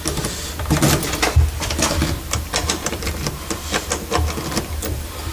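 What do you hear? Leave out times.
A bunch of keys jangling, with irregular clicks and a few sharper knocks as an apartment door lock is handled.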